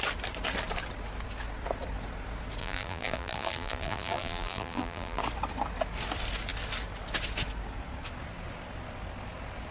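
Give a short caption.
Plastic bags and bubble wrap crinkling in irregular bursts as gloved hands unwrap pistons, over a faint steady low hum.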